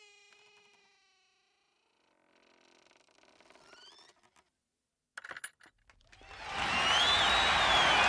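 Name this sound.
crowd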